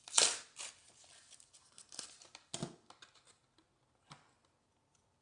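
Pokémon booster pack wrapper being torn open by hand: one loud rip about half a second in, then scattered shorter crinkles and rustles of the wrapper that die away in the second half.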